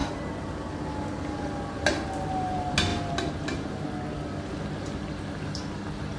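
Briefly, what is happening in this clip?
Festival dumplings deep-frying in a pot of hot vegetable oil, a steady sizzle, with sharp clicks of metal tongs against the stainless steel pot now and then.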